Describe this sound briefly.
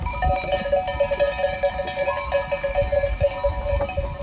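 Bells worn by a flock of sheep ringing and clanking together as the flock walks.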